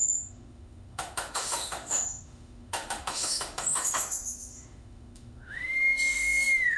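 Common marmoset calling: high, thin whistles and quick trains of chirps, rattled off in two bursts, with a longer, lower whistle that rises, holds and falls near the end.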